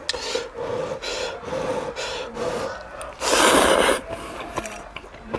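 A person blows several short breaths on lifted hot ramen noodles, then loudly slurps them in about three and a half seconds in.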